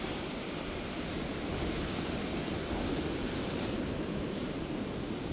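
Surf washing steadily on the beach, with wind rumbling on the microphone.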